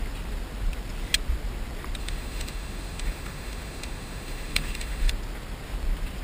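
A handful of sharp, light clicks and ticks as climbing rope and metal gear are handled, over a low rumble.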